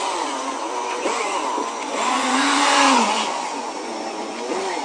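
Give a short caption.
Propane-powered forklift engine running.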